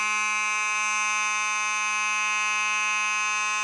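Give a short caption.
Simplex 4903-9219 mechanical fire alarm horn sounding continuously with a steady, very loud, buzzing hum.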